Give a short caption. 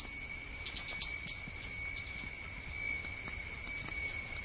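Steady, shrill chorus of insects, crickets or cicadas.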